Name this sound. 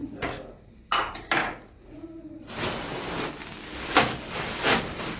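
peanuts pouring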